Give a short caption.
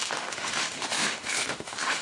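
Padded paper jiffy bag being crinkled and pulled open by hand: an irregular run of paper crackling and crumpling.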